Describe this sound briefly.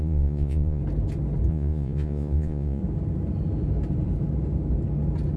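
Cabin noise of a Boeing 737-900ER rolling out after touchdown: a steady low rumble and hum from its CFM56-7B engines and landing gear, with scattered light clicks and rattles.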